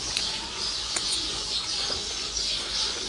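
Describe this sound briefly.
Birds chirping steadily in the background, a dense high chatter, with a few light clicks scattered through it.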